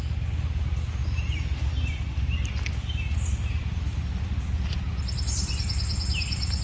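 Garden ambience: a few short bird chirps over a steady low rumble, with a high, fast trill coming in about two-thirds of the way through.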